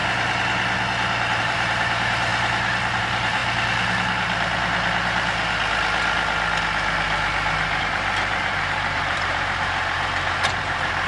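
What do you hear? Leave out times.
Caterpillar 3406E six-cylinder diesel of a Kenworth W900 dump truck running at raised speed while its PTO-driven hoist lifts the dump bed.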